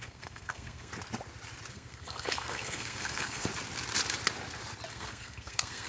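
Shallow muddy water sloshing and splashing and water hyacinth leaves and stems rustling as the plants are pulled up by hand, with scattered light clicks at first, growing denser and louder from about two seconds in.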